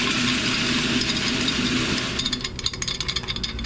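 Pipe wrench gripping and turning an overtightened water-filter housing: a steady scraping rasp, then a run of rapid clicks and rattles about two and a half seconds in.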